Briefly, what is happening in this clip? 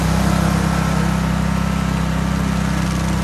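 Stump grinder's gasoline engine running steadily.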